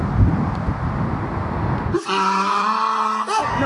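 Wind rumbling on the microphone, then a man's drawn-out vocal "ohh" held on one steady pitch for about a second and a half, reacting to a putt.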